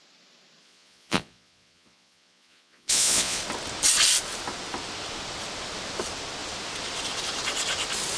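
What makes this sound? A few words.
wind in trees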